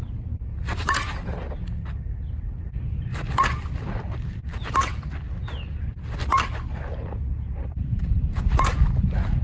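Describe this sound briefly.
Louisville Slugger Cuz senior slowpitch softball bat striking pitched softballs.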